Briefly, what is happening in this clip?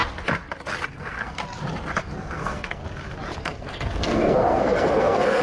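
Skateboard wheels rolling over rough concrete, with scattered sharp knocks from the board.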